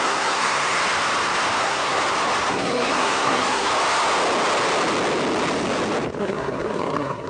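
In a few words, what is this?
wind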